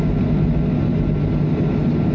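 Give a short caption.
Cabin noise of a Boeing 737-500 taxiing: the steady hum of its CFM56 engines at taxi power and the cabin air.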